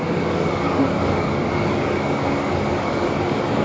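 Steady rushing background noise of a hall picked up through a microphone, with a faint steady high whine running through it.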